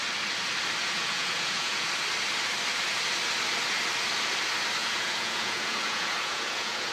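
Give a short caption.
HO scale model freight cars rolling along the track.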